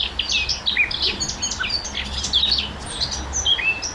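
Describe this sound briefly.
Small songbirds chirping and twittering to each other: a dense, continuous run of short, high calls and trills.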